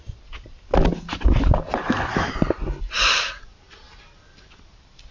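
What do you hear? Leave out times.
Camera handling noise as the camera is picked up and carried.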